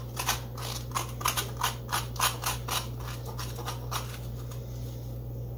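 A serrated grapefruit spoon scraping seeds and stringy pulp from the inside of a halved acorn squash, in quick repeated strokes about three a second. The strokes stop about three and a half seconds in.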